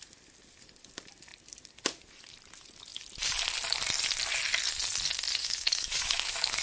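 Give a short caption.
Chopped tomatoes and green peppers frying in a pan over a campfire.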